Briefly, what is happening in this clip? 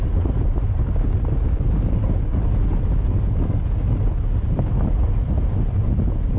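Steady wind rumble buffeting the microphone of a camera riding on a moving dog sled, with the rush and hiss of the sled running over packed snow under it.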